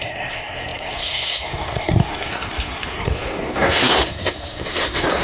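Rustling, scraping handling noises as things are moved around inside an air handler cabinet, with a low thump about one and a half seconds in and a louder brushing rustle about three and a half seconds in.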